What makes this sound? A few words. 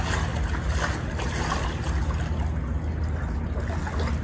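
pool water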